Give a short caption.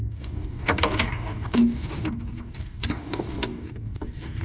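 Irregular metallic clicks and clinks of hand tools and bolts as the mounting bolts of a new OMC stringer tilt motor are tightened, over a steady low rumble.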